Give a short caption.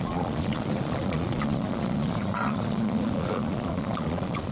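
Eating sounds.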